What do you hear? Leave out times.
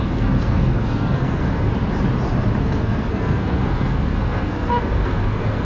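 Busy downtown street ambience: a steady rumble of passing traffic with the chatter of pedestrians on a crowded sidewalk.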